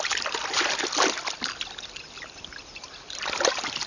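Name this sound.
otter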